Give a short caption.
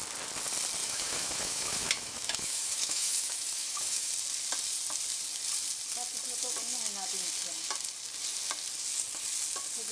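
Potato and carrot strips sizzling in hot oil in a non-stick frying pan, with occasional clicks and scrapes of a spatula stirring them.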